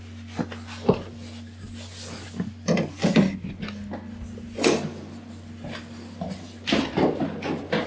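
A series of knocks and clunks, like things being handled or shut, over a steady low hum.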